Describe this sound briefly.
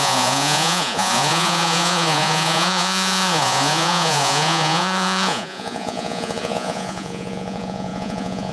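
Husqvarna 562 XP two-stroke chainsaw cutting into a standing tree trunk at high revs, its engine note wavering as the chain loads up and recovers, with a few brief drops in revs.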